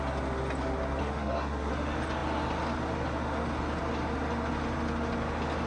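Tractor diesel engine running at a steady speed while driving, heard from inside the cab as an even low drone with rattle and road noise.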